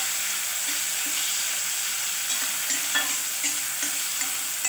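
Chopped onions and tomatoes sizzling in hot oil in a stainless steel kadhai, with a steady hiss. They are stirred with a spatula that scrapes and taps against the pan now and then.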